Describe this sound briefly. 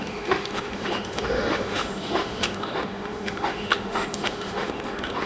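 Close-miked eating by hand: wet chewing of rice and Malabar spinach curry, with many small mouth clicks and smacks. A faint steady hum sits underneath.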